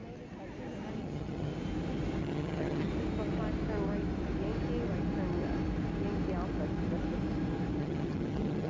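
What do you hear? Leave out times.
Cabin noise of a Boeing 757-300 taxiing, heard from a seat beside the wing.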